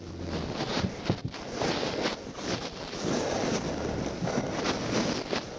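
Police car creeping through woodland brush: a steady rush of noise over a low engine hum, with a few sharp snaps and knocks about a half to two seconds in as branches and undergrowth hit and scrape the car.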